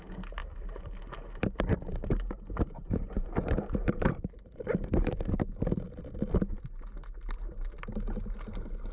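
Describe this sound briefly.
Underwater sound picked up by an action camera.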